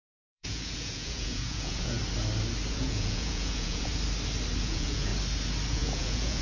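Steady hiss of steam in the cab of the 141 R steam locomotive, starting abruptly about half a second in.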